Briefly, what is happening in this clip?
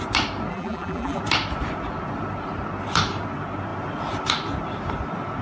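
Kitchen knife slicing a peeled potato into finger chips on a wooden chopping board.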